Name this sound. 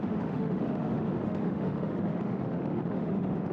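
car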